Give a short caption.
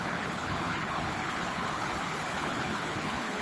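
Lionel 2035 toy steam locomotive running with a long train of metal scout cars: the steady whir of the electric motor and the rattle of metal wheels on the track.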